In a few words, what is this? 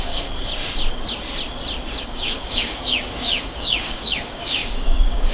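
bird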